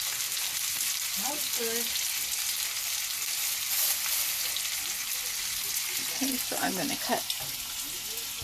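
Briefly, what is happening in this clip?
Fish fillets frying in butter in a nonstick skillet: a steady sizzle with dense crackling, broken by a few sharper clicks.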